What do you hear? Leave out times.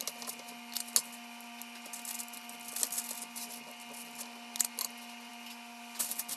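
A metal cookie-dough scoop clicking and scraping in a stainless steel mixing bowl as chilled, stiff dough is scooped out, in scattered irregular clicks over a steady hum.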